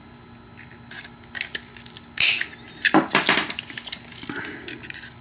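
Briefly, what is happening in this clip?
Sharp snips of diagonal cutters trimming the model's motor wires, with scattered clicks and rustles of the tools and wired rotor-mast parts being handled on a wooden workbench.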